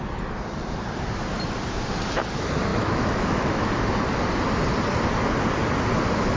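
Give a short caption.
Steady rushing of water released from a dam into the churning tailwater below it, an even, loud noise with a few light clicks over it.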